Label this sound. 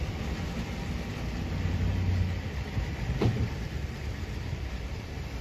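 traffic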